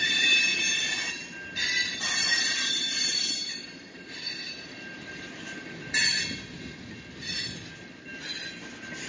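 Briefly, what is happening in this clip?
Freight train of tank cars rolling past close by, its steel wheels squealing on the rails in high-pitched screeches that rise and drop away again and again.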